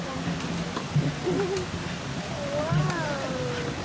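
Indistinct murmur of people's voices along a busy outdoor path, with one drawn-out call that rises and falls in pitch about three seconds in.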